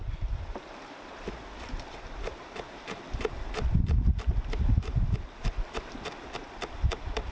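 Large kitchen knife chopping chilies on a plastic cutting board: a steady run of sharp taps, a few a second, under a low rumble of wind on the microphone.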